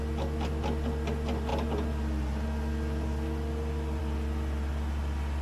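Cat 310 mini excavator's diesel engine running steadily under hydraulic load while it backfills, with a quick run of clicks and clatters about half a second in as the bucket dumps its load.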